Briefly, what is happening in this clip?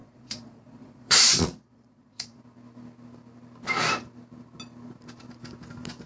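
Homemade bottle jet engine burning perfume vapour being lit: a few short hissing bursts.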